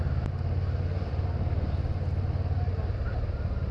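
Motorcycle engine running steadily as the bike rides along, with a low, even hum and wind rush on the bike-mounted microphone.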